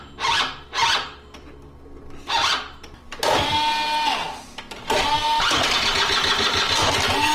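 Genuine Buddy scooter being cranked over by its starter: several short tries, then two longer cranks of a second or more with a whine that shifts in pitch.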